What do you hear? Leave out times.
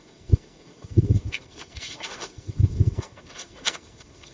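Pen writing on grid paper.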